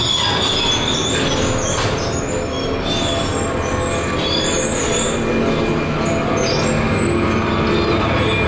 völklingen, völklinger hütte, möllerhalle
möllerhalle des weltkulturerbes, jetzt austellungshalle mit kino und installationen. hier mit klängen des kinos und video installation
soundmap d: social ambiences/ listen to the people - in & outdoor nearfield recordings